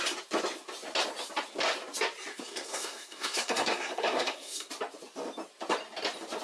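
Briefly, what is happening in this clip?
Dense, irregular clatter of knocks, bumps and scrapes from plywood cabinets and boards being handled and pushed against a wall.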